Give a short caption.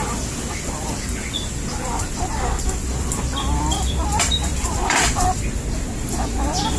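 A flock of chickens clucking in short, soft calls while they peck at food.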